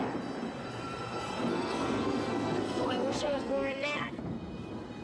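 Dark-ride ambience inside the Haunted Mansion: a steady rumbling, noisy wash with eerie effects, and a brief wavering voice-like tone about three seconds in.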